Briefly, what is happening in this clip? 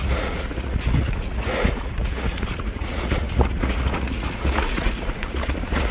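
Mountain bike descending a wet, muddy downhill trail at speed: wind buffeting the camera microphone over the tyres on mud, with frequent short rattles and knocks from the bike over bumps.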